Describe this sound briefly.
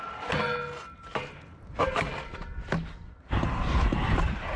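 Scooter wheels rolling on concrete ramps, a steady rumble broken by frequent clicks and knocks from the scooter rattling.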